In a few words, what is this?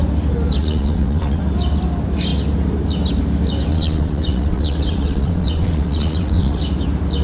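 birds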